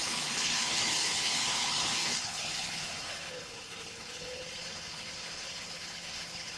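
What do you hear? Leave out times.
Hydro-jetter's engine-driven high-pressure pump running steadily and loudly with a high hiss.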